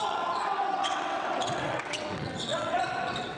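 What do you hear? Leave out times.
A basketball bouncing on a hardwood gym floor during play, in a series of sharp echoing thuds.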